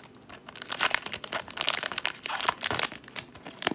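Wrapper of a hockey card pack crinkling as hands pull out and shuffle the cards, in a rapid string of short rustles.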